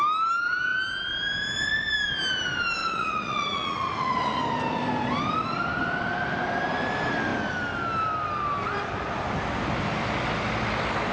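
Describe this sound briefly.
Road traffic noise.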